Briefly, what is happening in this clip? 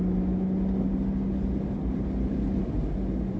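Porsche Boxster S flat-six engine with a modified exhaust running hard on track. Its pitch drifts up and down with the throttle and breaks off briefly several times, over a heavy steady rumble.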